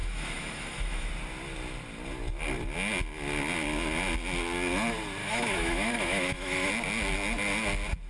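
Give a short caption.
Honda CRF150R's four-stroke single-cylinder engine being ridden hard, its note rising and falling over and over through the gears. There are a few brief drops where the throttle is shut off.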